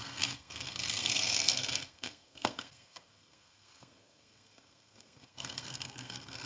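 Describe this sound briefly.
A knife blade drawn along a steel ruler, slicing through leather in three long rasping strokes, with sharp clicks and taps of the ruler and blade between cuts; the loudest is a single click after the first stroke.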